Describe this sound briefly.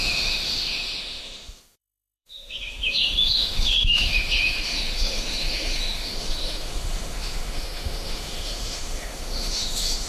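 Many small birds chirping and twittering in quick overlapping calls over a low steady background rumble.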